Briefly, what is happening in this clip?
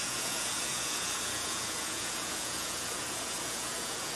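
Gilbert HO model steam locomotives and freight cars running on the layout track.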